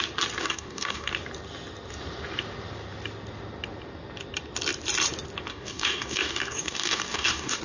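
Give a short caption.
A Kurt Geiger Kensington transparent PVC crossbody bag being handled: stiff clear plastic crinkling and rustling, with light clinks from the metal chain strap.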